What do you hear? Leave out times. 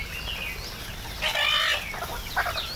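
Free-range desi chickens clucking and calling.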